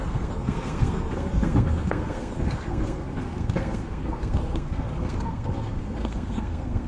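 Footsteps of several people walking down concrete stairs, an uneven run of steps with clothing rustle, plus one brief sharp click a little under two seconds in.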